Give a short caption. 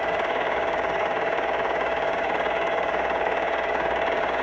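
Steady, unchanging drone: a held mid-pitched tone with several fainter tones over a hiss.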